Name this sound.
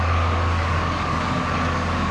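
tractor engine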